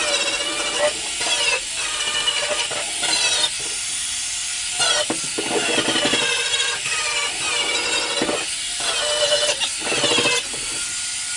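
Angle grinder with a flap disc grinding sheet steel, stripping the coating around a hole down to bare metal. It makes a steady grinding noise with a high whine that wavers in pitch as the disc bites and eases off.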